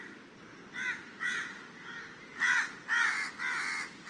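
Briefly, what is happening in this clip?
Crows cawing: repeated short, harsh calls in clusters, sometimes several birds overlapping, over a steady low wash of surf.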